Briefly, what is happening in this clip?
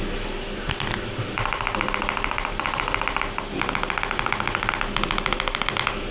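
Continuous typing on an Epomaker x Feker Galaxy 80 mechanical keyboard with factory-lubed AKKO V3 Cream Black Pro linear switches, PBT doubleshot keycaps and a polyfill-dampened case.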